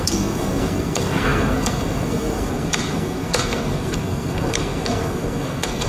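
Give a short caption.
Chess pieces set down on a wooden board and chess clock buttons pressed: about ten sharp clicks at uneven intervals over a steady low room hum.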